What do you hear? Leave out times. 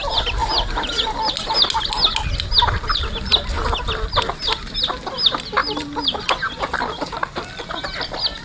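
A flock of native chickens feeding. Hens cluck.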